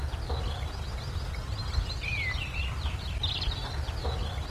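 Several birds chirping and whistling, one with a falling whistle about two seconds in, over a low rumble of wind on the microphone.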